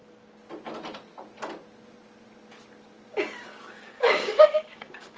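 A room door being opened and someone stepping in, heard as a few short rustles and knocks. The loudest are two brief noisy bursts about three and four seconds in, over a faint steady hum.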